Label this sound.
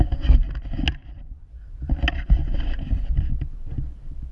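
bicycle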